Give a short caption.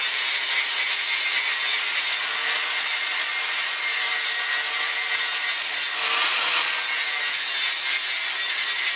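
Angle grinder grinding the steel laminations of a toroidal transformer core.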